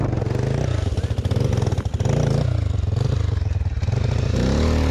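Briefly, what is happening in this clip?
Dirt bike engine revving up and down under load.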